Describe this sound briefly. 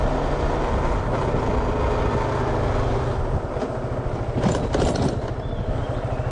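Motorcycle on the move: a steady engine drone under constant road and air rush.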